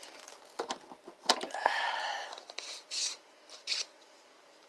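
Handling noises from craft supplies on a tabletop: a few light clicks and knocks, with short stretches of rustling about two and three seconds in.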